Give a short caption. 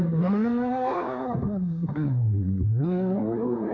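Rally car engine revving hard at full throttle.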